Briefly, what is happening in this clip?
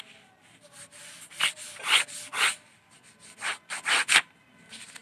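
Red pen scratching across paper in quick strokes, in three bunches.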